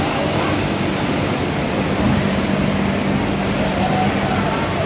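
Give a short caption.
Water jetting up from a leaking pipe, a steady hissing spray, over a steady low hum.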